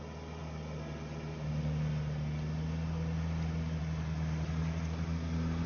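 A 4x4's engine running under way, a steady low drone that gets louder about one and a half seconds in.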